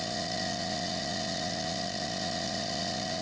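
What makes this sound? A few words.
hot air station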